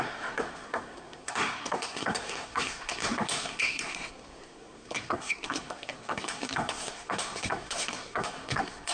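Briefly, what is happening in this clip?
Table tennis rallies: the celluloid ball clicking quickly back and forth off the bats and the table. Two stretches of audience applause fill the gaps between rallies.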